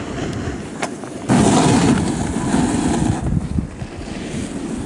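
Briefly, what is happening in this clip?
A snowboard sliding and carving over packed, groomed snow, its edges scraping, with wind rushing over the microphone. The noise swells and fades with the turns.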